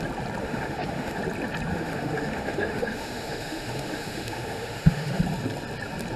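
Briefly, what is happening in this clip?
Underwater ambience on a coral reef dive: a steady muffled water noise with scattered sharp clicks, and a brighter hiss that swells and fades a few times.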